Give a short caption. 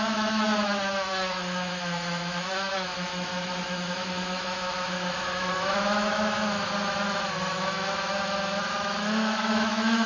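iFlight Titan DC5 five-inch FPV quadcopter's brushless motors and propellers whining in flight, picked up by the drone's onboard recorder.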